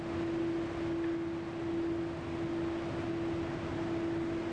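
A steady machine hum: one constant mid-pitched tone over an even rushing noise, unchanging throughout.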